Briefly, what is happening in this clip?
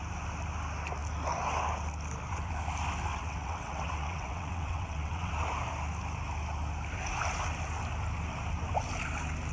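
Shallow seawater washing over rocks and seaweed at the shore: a continuous rush of water that swells and eases.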